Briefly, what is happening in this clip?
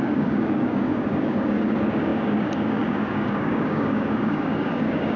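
The GE90 jet engines of a Boeing 777F freighter run at low power as the aircraft rolls slowly on the runway after landing. A steady distant rumble.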